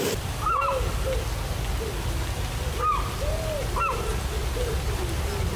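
Birds calling: short arching calls repeated at irregular intervals, a higher call about four times and lower calls more often in between.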